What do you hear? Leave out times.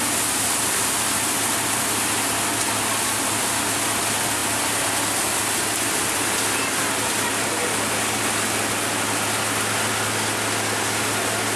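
Multicrop thresher running steadily while threshing grain: a constant machine hum under a continuous dense rushing noise.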